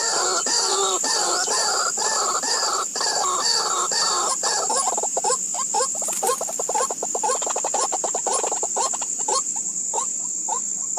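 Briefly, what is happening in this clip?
White-breasted waterhens calling.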